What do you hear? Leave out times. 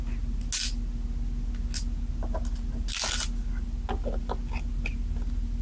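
Small screwdriver and screws clicking and tapping against the plastic underside of a Sony Vaio laptop as it is put back together.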